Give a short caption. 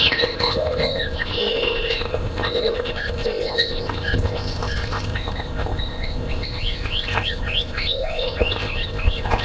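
A chorus of birds calling and singing: many short high chirps and trills.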